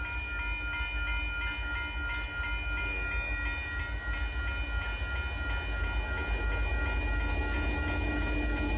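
Railroad crossing bell ringing steadily, struck a couple of times a second, while a Union Pacific freight train's diesel locomotive approaches, its low rumble growing louder through the second half.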